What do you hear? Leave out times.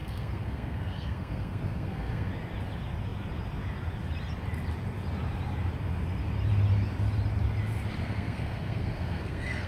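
Outdoor garden ambience.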